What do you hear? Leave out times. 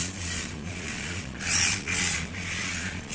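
Robi humanoid robot's servo motors whirring in short bursts as it walks backward.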